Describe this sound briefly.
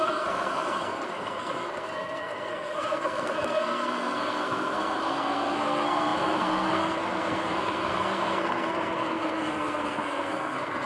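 Sur-Ron electric dirt bike under way: its electric motor and drivetrain give a whine that rises and falls in pitch with speed, over steady wind and tyre noise.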